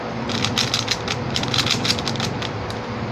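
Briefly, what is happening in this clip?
Xin Lexin stickerless 3x3 speed cube being turned fast during a timed solve: rapid plastic clicks of the layers in irregular bursts with short pauses between.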